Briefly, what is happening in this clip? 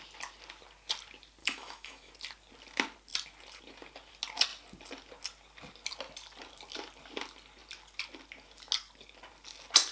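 Close-miked wet eating sounds from two people eating spicy chicken feet in sauce with their hands: irregular chewing, sucking on the bones and lip-smacking, heard as many sharp wet clicks and smacks, a few much louder than the rest.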